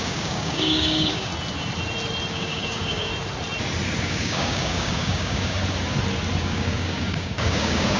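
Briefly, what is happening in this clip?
Motor vehicles driving through a flooded street: a steady wash of splashing water and tyre spray with engine noise, changing abruptly several times between takes.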